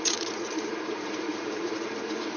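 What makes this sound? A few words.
spray can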